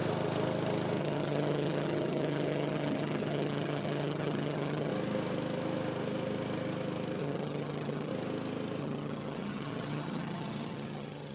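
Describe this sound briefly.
A walk-behind rotary lawn mower's Honda engine running steadily at mowing speed while it cuts grass.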